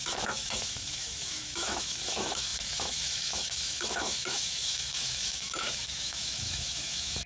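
Chopped onion, green chilli and curry leaves sizzling in groundnut oil in a kadai while a slotted spatula stirs them, scraping and knocking irregularly against the pan. The sound cuts out briefly near the end.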